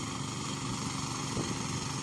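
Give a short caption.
Yanmar 12 hp single-cylinder diesel engine of a turtle-type hand tractor running steadily under load as it pushes through deep rice-paddy mud.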